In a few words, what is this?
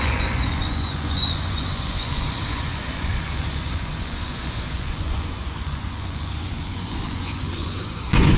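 tailgate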